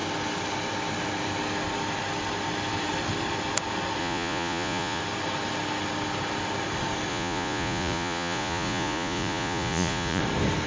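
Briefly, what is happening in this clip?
VR Sr2 class electric locomotive standing with its equipment running: a steady fan-like whir with electrical humming tones.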